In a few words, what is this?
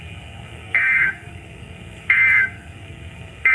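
weather radio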